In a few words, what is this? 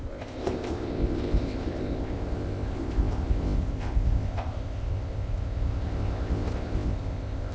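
bus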